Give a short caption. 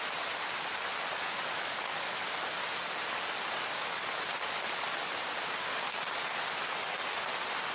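Steady rain falling on a surface, an even hiss with a few faint, sharper drop ticks now and then.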